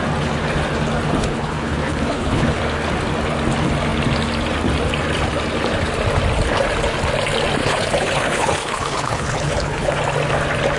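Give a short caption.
Steady trickle of running water in a backyard swimming pool, over a low steady hum.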